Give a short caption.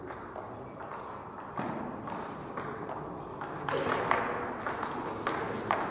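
Table tennis rally: the ball clicking sharply back and forth off bats and table in quick succession.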